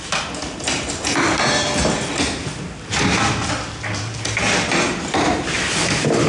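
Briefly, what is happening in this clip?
A door being opened and a man walking in.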